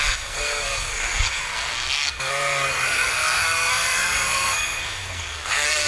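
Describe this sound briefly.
Tomos Automatic moped's two-stroke engine revving hard in a race, its pitch rising and falling again and again as it accelerates and slows through the turns. Other mopeds' engines are heard alongside.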